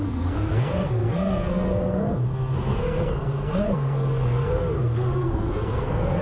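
FPV quadcopter's brushless motors and propellers whining, heard from the onboard camera. The pitch jumps up and falls back several times with punches of throttle, then climbs to a longer high note near the end.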